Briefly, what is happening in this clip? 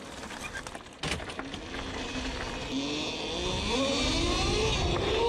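Cake electric motorbike's motor whine rising steadily in pitch as it accelerates, over tyres crunching on gravel early on and wind rumble on the helmet camera that grows with speed.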